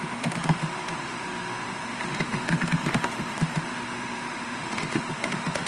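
Computer keyboard being typed on: irregular clusters of short key clicks, over a faint steady hiss and a thin steady tone.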